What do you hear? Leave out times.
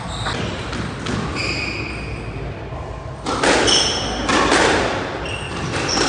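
Squash rally in a glass-backed court: the ball smacks off rackets and walls in quick runs of hits, with short high squeaks of court shoes on the wooden floor between them.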